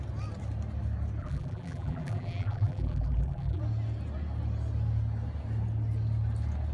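Outdoor street ambience dominated by a steady low rumble, with faint voices of onlookers above it.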